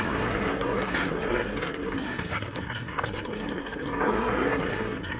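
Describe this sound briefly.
A 1000 cc UTV engine racing, heard from on board: the revs repeatedly climb and drop as the throttle is worked through the turns.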